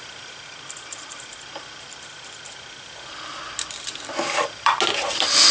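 Hands working a glued-on leather holster strap loose after it has been softened with acetone: faint light ticks at first, then louder rustling, scraping and clicking of the leather in the last couple of seconds.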